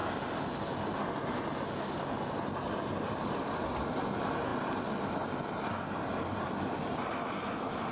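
Handheld gas torch burning with a loud, steady rushing flame noise that does not break.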